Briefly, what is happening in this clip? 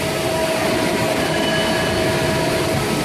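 A CNC hydraulic press brake running with the steady hum of its pump.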